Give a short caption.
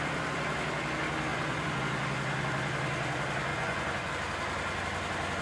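A 2014 Honda Interstate's 1,312 cc V-twin idling steadily, having just been started.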